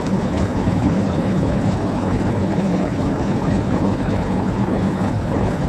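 Steady rushing background noise with a low hum, unchanging throughout, with a few faint clicks about half a second in.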